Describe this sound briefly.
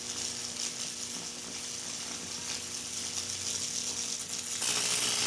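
High-voltage arc from a microwave-oven transformer burning across salt-water-soaked wood: a steady crackling buzz over a mains hum.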